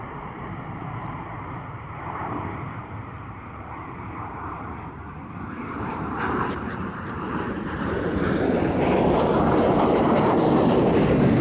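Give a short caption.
Yakovlev Yak-141 VTOL fighter's jet engines running in slow, gear-down hovering flight: a steady jet roar with a thin high whine.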